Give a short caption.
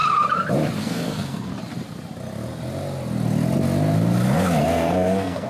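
BMW police motorcycle's boxer-twin engine revving up and down through tight low-speed turns.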